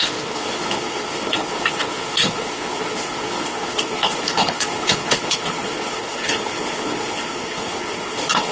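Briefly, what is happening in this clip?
Sparse light clicks and taps of ceiling fan parts being handled and fitted together on a downrod.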